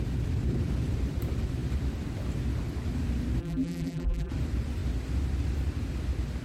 Sound effects > Natural elements and explosions
THUN-Samsung Galaxy Smartphone, CU Boom, Big, Rumble, Distant Static Like Rain Nicholas Judy TDC
A big thunder boom, then rumble with distant static-like rain.
big, boom, distant, Phone-recording, rain, rumble, static, thunder